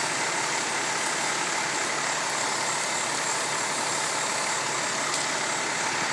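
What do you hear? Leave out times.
Fire truck diesel engines running steadily at the scene, a constant unbroken engine noise.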